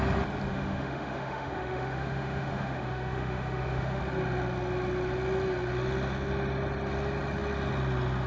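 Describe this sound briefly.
Kubota M6040 tractor's four-cylinder diesel engine running steadily under load as it hauls a loaded trailer through mud.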